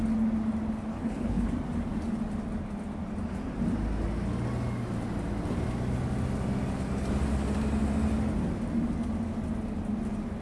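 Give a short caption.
Diesel engine and Allison automatic gearbox of a Dennis Dart single-deck bus, heard from inside the saloon while the bus is under way.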